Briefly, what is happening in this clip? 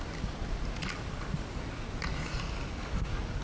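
Inline skate wheels rolling over concrete, a steady low rumble, with scattered sharp clacks and knocks of skates landing and striking the park's ledges.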